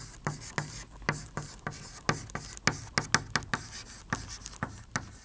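Chalk writing on a blackboard: a quick, irregular string of short taps and scratches as a word is chalked out letter by letter.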